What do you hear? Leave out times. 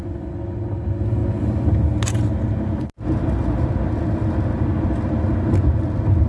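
Car tyres rolling on grooved concrete bridge pavement, heard from inside the cabin.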